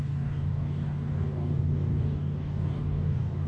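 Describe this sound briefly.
Motorboat engine running at a steady speed under way, a constant low hum, with water rushing and wind buffeting the microphone.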